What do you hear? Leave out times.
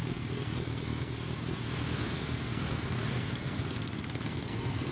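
A group of motorcycle engines running together, idling and pulling away as the bikes ride past.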